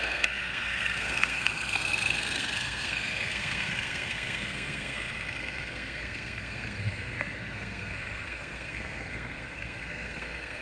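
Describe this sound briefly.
TrackMaster motorized toy train engine running along plastic track, its small geared motor whirring steadily with scattered sharp clicks from the wheels and track.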